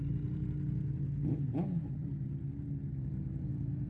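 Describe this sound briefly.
Sport motorcycle engine running steadily.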